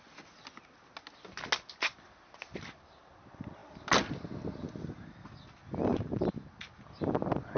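Several sharp clicks and knocks, the loudest about three and a half seconds in, followed by a stretch of rustling near the end.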